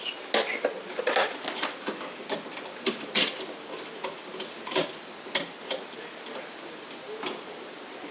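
Irregular small clicks and taps of copper wires and connectors being handled and bent at a plastic wall outlet box, the sharpest coming about a second and a half and three and a half seconds in.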